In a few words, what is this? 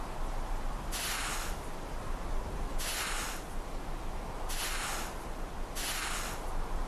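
sand digging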